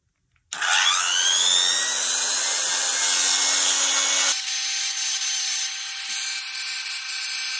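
Handheld rotary tool with a small bit switched on, its motor spinning up with a rising whine and then running at steady speed; a little past halfway its note shifts to a different pitch.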